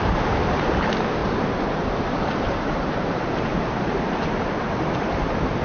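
Shallow mountain stream running over rocks: a steady rushing and gurgling of water, with a little low wind rumble on the microphone at the start.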